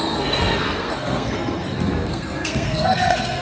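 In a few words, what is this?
basketball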